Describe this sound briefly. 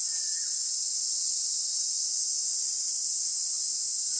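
A steady, high-pitched insect drone.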